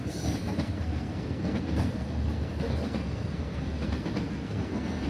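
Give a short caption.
Freight cars of a passing manifest train, covered hoppers and tank cars, rolling steadily over the rails with a continuous rumble and wheel clatter.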